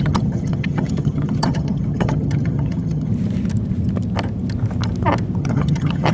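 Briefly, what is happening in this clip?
Kayak moving over choppy water: frequent sharp slaps and splashes of water against the hull over a steady low rumble.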